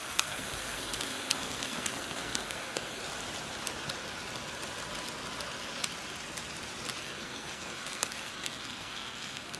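HO-scale model train rolling past on sectional track: a steady whir with sharp clicks at irregular intervals as the wheels cross the rail joints, easing off slightly near the end as the train moves away.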